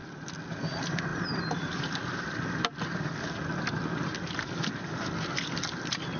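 Propane burner running steadily under a large pot, with the scrapes and knocks of a wooden paddle stirring thick chili in the pot; one sharper knock about two and a half seconds in.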